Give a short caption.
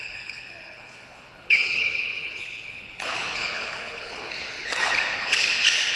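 Badminton rackets striking a shuttlecock in a doubles rally.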